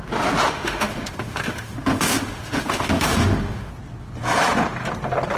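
Clunks and sharp knocks of a steel toolbox cabinet and the tools in it being handled, the two loudest knocks about two and three seconds in, with a longer scraping slide, like a drawer or case being moved, about four and a half seconds in.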